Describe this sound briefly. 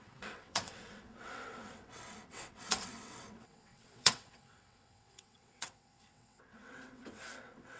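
Keys struck one at a time on a Compaq Presario laptop keyboard.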